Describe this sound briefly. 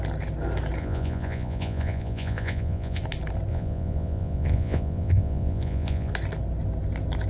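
Latex gloves slick with lotion rubbing and squeezing together, making faint squelching, sticky crackling sounds.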